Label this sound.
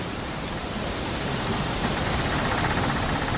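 noise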